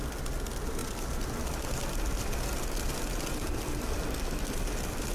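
Wind buffeting the microphone in a snowstorm: a steady low rumble with a fine, rapid crackle over it.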